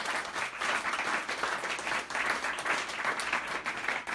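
Audience applauding, starting abruptly and keeping up steadily.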